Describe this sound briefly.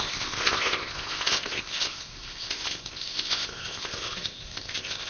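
Leaf litter and twigs on the forest floor rustling and crackling in many small irregular clicks, as someone moves through it and handles things on the ground while picking mushrooms.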